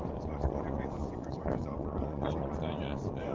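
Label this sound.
wind noise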